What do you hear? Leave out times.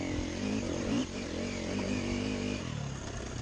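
Dirt bike engine heard from on board, revving up and down constantly as the throttle is worked along a rough sandy trail.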